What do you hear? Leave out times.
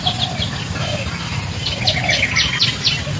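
Birds calling in the background.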